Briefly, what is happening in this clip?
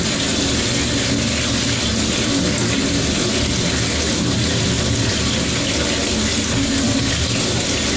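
Kitchen tap running into a plastic colander of grains being rinsed, a steady splashing of water through the grains.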